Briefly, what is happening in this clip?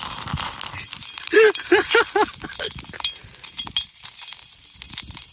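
Steady hiss of flames flaring out of a pot on a portable butane-canister camping stove.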